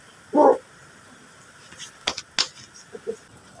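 A single short animal call about half a second in, then two sharp clicks about a third of a second apart a little past two seconds.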